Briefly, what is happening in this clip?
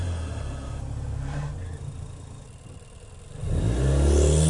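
Car engine and exhaust under acceleration.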